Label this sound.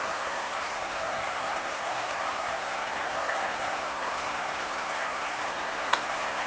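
rain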